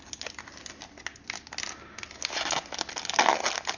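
A foil Magic: The Gathering booster pack wrapper crinkling and tearing open in the hands: scattered crackles at first, denser and louder crinkling in the second half.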